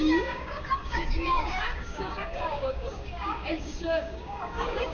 Quartier du Biéreau, Ottignies-Louvain-la-Neuve, Belgique - Children course
On the "place des sciences", a professor is giving a course about hens and roosters to very young children. The area is very noisy due to works.